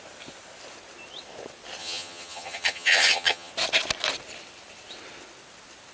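Shotgun being handled close to the microphone: a quick run of sharp clicks and clatters about three seconds in, lasting a second or so.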